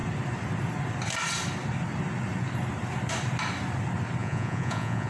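A serving spoon scraping and pushing rice around in a pot, a few short swishes with the loudest about a second in, over a steady low hum.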